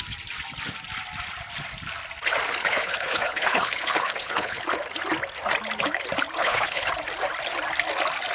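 Cooking oil poured in a thick stream from a large plastic jug through a wire-mesh strainer into a big wok, splashing into the oil already pooled there. It gets louder about two and a half seconds in.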